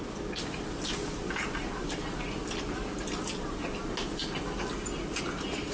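Scattered small clicks and soft smacks from opening and handling a plastic drink bottle and from eating, over a steady low room hum.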